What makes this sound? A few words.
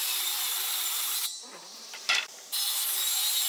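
woodworking machine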